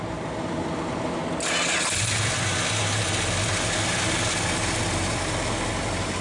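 1967 Dodge Coronet 500's 383 cubic-inch big-block V8 cranking on the starter, catching about one and a half seconds in and settling into a steady idle.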